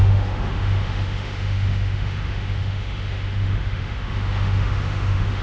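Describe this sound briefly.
Sailing yacht under engine on calm water: the inboard diesel drones steadily and low.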